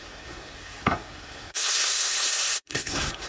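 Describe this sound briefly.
Short clips of pan cooking sounds that change abruptly from one to the next.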